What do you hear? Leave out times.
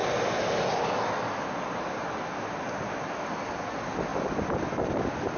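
Steady rushing noise inside a car cabin.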